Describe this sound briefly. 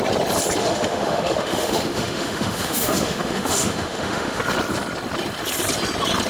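Passenger train running on the track, heard from an open coach doorway.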